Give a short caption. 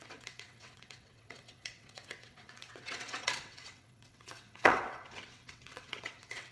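A lure's packaging being opened by hand.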